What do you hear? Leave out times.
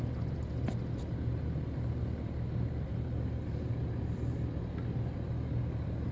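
Old TempStar R22 air-conditioner condensing unit running with a steady low hum from its compressor and fan.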